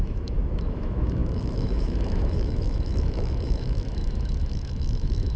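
Wind buffeting the microphone in a steady low rumble, with a few faint clicks about half a second in.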